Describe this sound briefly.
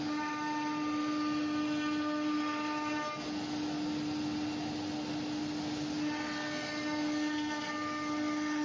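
CNC wood router machining a panel: a steady high spindle whine over machine noise.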